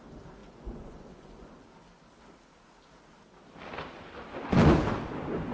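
Wind buffeting a phone microphone over open water, a steady rumbling hiss with a loud gust about four and a half seconds in.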